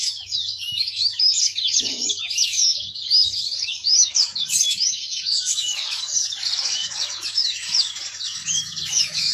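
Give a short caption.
Yellow-fronted canary (mozambik) singing without a break: a fast, jumbled warble of high chirps and trills.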